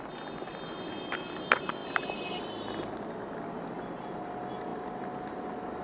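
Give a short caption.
City traffic heard from inside a moving taxi.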